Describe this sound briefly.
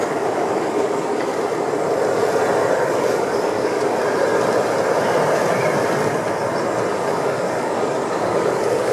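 Hurricane-force wind heard from inside a moored boat's cabin.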